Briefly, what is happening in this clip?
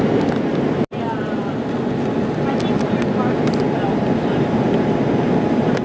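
Steady jet airliner cabin noise, the engines and rushing airflow heard from a window seat during the descent.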